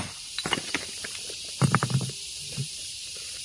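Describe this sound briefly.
Hammer blows knocking on stone as rock is broken by hand.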